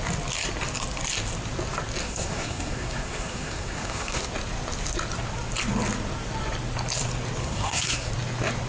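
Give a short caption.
A person chewing a mouthful of rice and sambal petai: quiet.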